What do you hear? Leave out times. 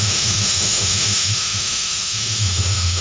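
A steady hiss.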